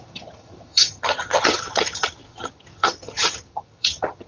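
A cardboard fast-food nugget box being handled and opened, with nuggets picked out of it: a run of irregular crackles and crunches starting about a second in.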